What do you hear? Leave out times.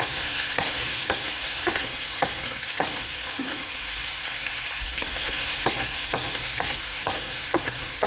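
Chef's knife chopping cooked bacon on a plastic cutting board.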